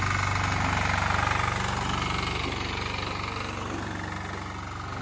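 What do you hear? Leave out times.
WEIMA walk-behind tractor's single-cylinder diesel engine running as it pulls a trailer.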